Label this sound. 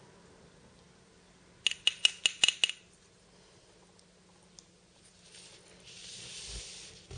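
plastic bag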